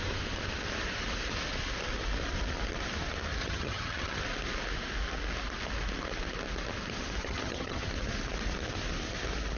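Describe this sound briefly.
Heavy rain falling, with many sharp drop hits close by over a steady hiss.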